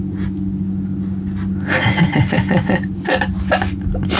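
Pencil scratching on paper in a run of short quick strokes over a low steady hum, then a loud breath near the end.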